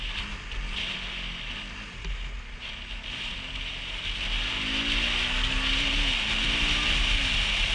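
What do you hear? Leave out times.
Motorcycle engine running under a steady rush of wind noise while riding.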